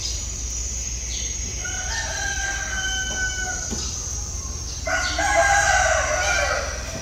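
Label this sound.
animal call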